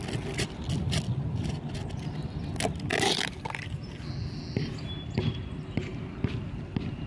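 Handling noise from a hand-held phone: a short rubbing scuff about two and a half seconds in, then a run of sharp knocks about every half second.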